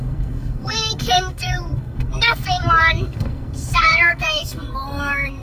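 A young child singing in four short, high, wavering phrases, the last one lower and drawn out. Under it is the steady low rumble of a car's cabin.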